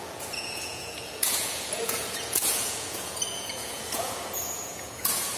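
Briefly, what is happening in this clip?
Badminton doubles rally.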